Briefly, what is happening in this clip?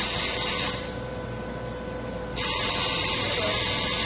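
Tattoo machine buzzing steadily as the needle works ink into skin.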